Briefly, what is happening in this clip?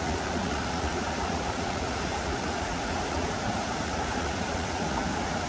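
Mountain stream rushing over rocks and shallow rapids: a steady, unbroken sound of flowing water.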